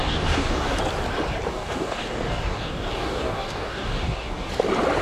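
Steady wash of small waves with some wind.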